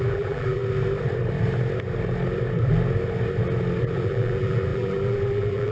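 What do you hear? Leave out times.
Dirt-track race car's engine at race speed, heard from inside the cockpit: loud and continuous, its pitch rising and falling with the throttle, dipping briefly a few times.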